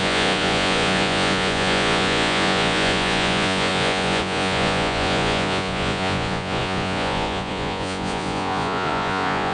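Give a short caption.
In-cabin sound of a Lexus IS300 race car's 3.0-litre straight-six at racing speed, with heavy wind and road noise.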